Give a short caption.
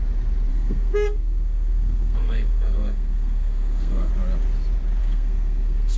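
Car engine running, heard from inside the cabin as a steady low rumble.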